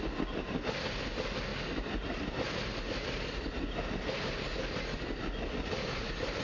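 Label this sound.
passenger train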